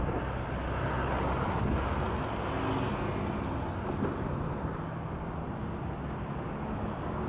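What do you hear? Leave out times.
Steady wind and road noise from riding an electric bike in city traffic.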